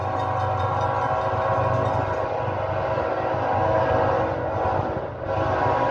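A CSX diesel freight locomotive's air horn sounding a long chord for the grade crossing, breaking off briefly about five seconds in and then sounding again, with a low rumble underneath.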